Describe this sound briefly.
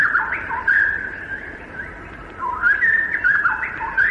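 White-rumped shama (common shama) singing: a rapid run of short falling notes.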